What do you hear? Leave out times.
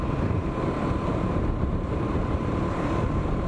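Motorcycle running at a steady cruising speed on the open road, with loud wind rush over the microphone.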